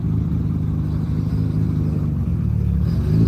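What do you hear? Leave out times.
Modified Nissan Skyline R32's engine and exhaust, running steadily as the car rolls out.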